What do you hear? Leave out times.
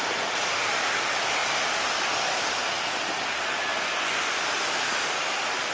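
Lockheed C-130 Hercules's four turboprop engines running through its landing roll.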